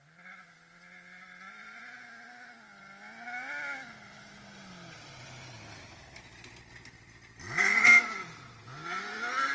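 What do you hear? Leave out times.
Engine of a 600cc kart cross buggy driving across a field.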